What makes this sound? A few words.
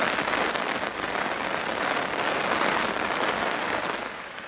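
rain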